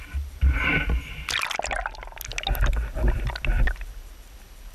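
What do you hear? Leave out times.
Sea water splashing and sloshing around an action camera as it is dipped under the surface.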